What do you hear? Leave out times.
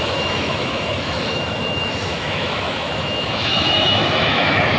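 Boeing 737-200's Pratt & Whitney JT8D turbofan engines running as the jet taxis.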